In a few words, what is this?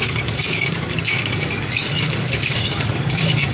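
traffic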